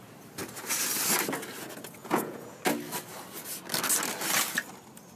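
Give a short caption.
Cardboard and plastic packaging being pulled and torn off a new heat pump unit.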